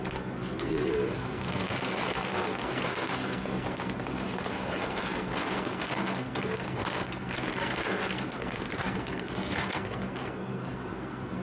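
Crinkling of a plastic shopping bag and snack-chip bags being handled and opened, a dense irregular crackle that dies down near the end.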